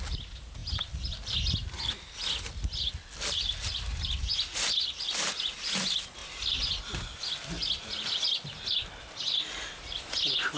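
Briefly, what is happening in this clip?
Small birds chirping over and over in the background. Dry cattail strands rustle and crackle as they are worked by hand into a woven cattail bed.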